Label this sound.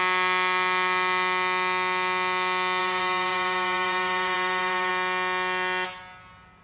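air horn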